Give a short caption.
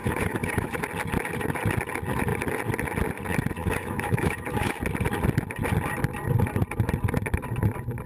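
Flying-fox trolley running along its steel cable: a loud, steady rolling whir from the pulleys, with wind buffeting the camera fixed to the trolley frame.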